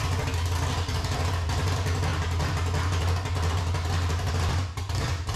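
Small-block Chevy 406 V8 in a 1974 GTO idling, a loud, steady low rumble, as the engine is warmed up.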